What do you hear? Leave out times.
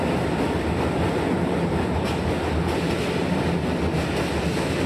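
Keisei 3100 series electric train running out of the tunnel into an underground station and past along the platform, the rumble of its wheels on the rails building as it comes near.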